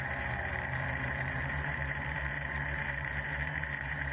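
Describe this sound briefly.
Quadcopter's electric motors and propellers buzzing in flight, with a high whine that holds steady.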